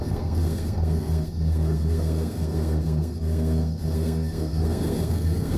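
Steady low hum and rumble heard inside a gondola cabin as it travels along its cable, with a band of hiss over it.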